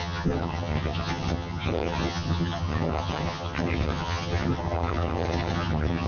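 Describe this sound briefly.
Sit-on-top kayak being paddled: water splashing and lapping against the plastic hull, with irregular paddle splashes and a few sharper knocks.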